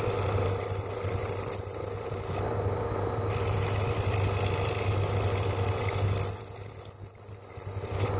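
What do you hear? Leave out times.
Holbrook C8 metal lathe running under power with a steady low hum while boring out the centre of a workpiece; a faint high whine comes and goes.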